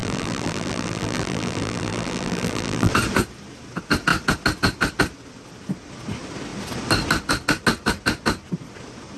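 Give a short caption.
Blows of a big hammer on a wooden block held against the crumpled sheet-steel rear quarter panel of a Nissan 240SX (S14), knocking out the dent.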